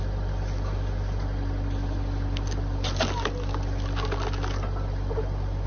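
A tractor engine running steadily, powering a tractor-mounted hydraulic log splitter as its wedge presses down into a large wood round. Sharp cracks and creaks come from the wood midway through.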